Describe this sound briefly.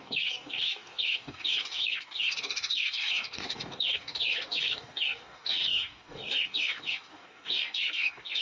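A crowd of budgerigars chattering and squawking in a small wire carrier cage: a rapid, unbroken stream of short, sharp calls.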